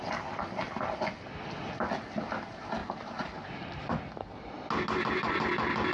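A spoon stirring milled malt grains into hot water in a stainless steel pot, scraping and clicking against the pot, as the grains are mixed into the mash. The stirring gets louder and busier for the last couple of seconds, then stops just before the end.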